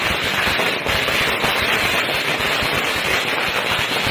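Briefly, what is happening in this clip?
A long chain of small firecrackers (a ladi) going off one after another along the ground.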